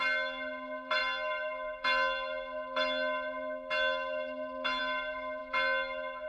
hoscheid, church, bells
Outside the church of Hoscheid nearby the bell tower. The noon bells on a warm but windy summer day.
Hoscheid, Kirche, Glocken
Außerhalb der Kirche von Hoscheid nahe beim Glockenturm. Die Mittagsglocke an einem warmen aber windigen Sommertag.
Hoscheid, église, cloches
Dehors, à proximité du clocher de l’église de Hoscheid. Le carillon de midi, un soir d’été chaud mais venteux.
Project - Klangraum Our - topographic field recordings, sound objects and social ambiences